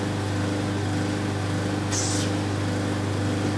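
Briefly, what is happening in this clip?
Vacuum RF roller body-contouring machine running with a steady hum.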